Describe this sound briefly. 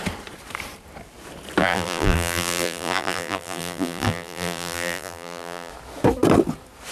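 Split firewood logs knocking and clattering as they are handled and dropped onto a wooden floor, with footsteps and rustling in between. The knocks come irregularly, a few of them much louder than the rest.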